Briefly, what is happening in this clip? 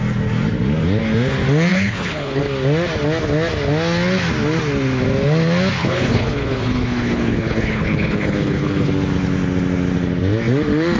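Ski-Doo Summit X 800 snowmobile engine under way, revving up and falling back again and again as the throttle is worked, with a few longer easing-off glides where the pitch sinks slowly. A steady rush of track and snow noise runs beneath it.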